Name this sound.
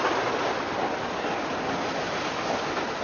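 waves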